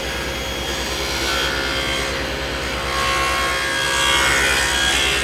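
Table saw running with a steady hum while a wooden board is pushed over the blade, cutting a shallow groove with a standard blade rather than a dado stack. The cutting noise swells twice, briefly about a second in and then for a longer stretch to near the end.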